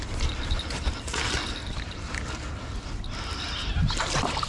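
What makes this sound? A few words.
fish splash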